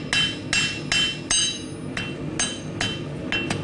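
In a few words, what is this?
hammer on anvil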